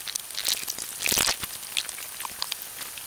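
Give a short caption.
Lidded pot boiling on a gas hob: quiet, irregular small pops and clicks from the bubbling contents and the lid.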